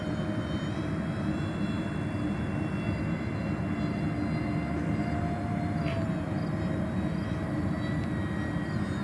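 Electric ducted fans of a radio-controlled Airbus A330 model airliner flying overhead: a steady whine over a low rushing noise, its pitch dipping slightly about five and a half seconds in.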